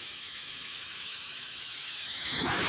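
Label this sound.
water pipe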